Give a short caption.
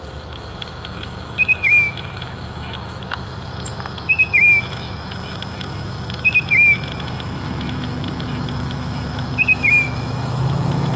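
Tufted titmouse calling.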